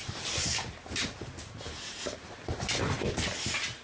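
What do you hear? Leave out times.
An American Bulldog and miniature pinschers play-fighting.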